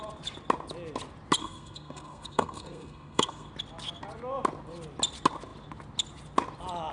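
Tennis rally on a hard court: sharp racket strikes and ball bounces, about one a second. Between the hits come short squeaks, typical of tennis shoes pivoting on the court surface.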